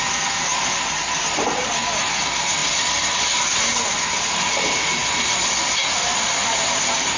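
Sawmill band saw running with a steady hiss and a constant high whine, with one short knock about five and a half seconds in.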